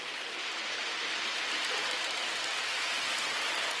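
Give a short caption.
HO scale model trains running on the layout's track: a steady rolling hiss and rattle of small metal wheels and mechanisms.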